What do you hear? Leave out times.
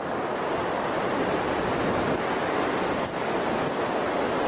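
Wind buffeting the microphone over breaking surf: a steady, loud rushing noise.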